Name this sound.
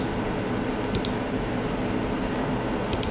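computer clicks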